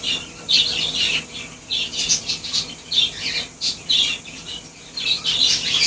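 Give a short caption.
A mating pair of Alexandrine parakeets chattering, with many rapid, soft, high chirps coming in bunches.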